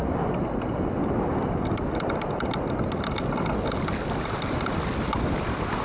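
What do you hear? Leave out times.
Floodwater churning and splashing as a bicycle is ridden through deep water, with wind buffeting the microphone.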